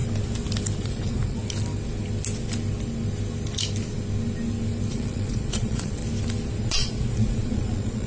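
A few sharp clicks and knocks from a small handheld pipe cutter for plastic, aluminium and copper pipe as it is handled, its parts tapping together. The loudest click comes about six and a half seconds in, over a steady low hum.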